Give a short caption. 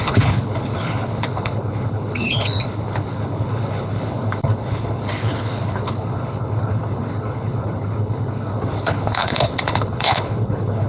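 Car cabin with the engine idling, a steady low hum, broken by scattered clicks, taps and rattles of things being handled.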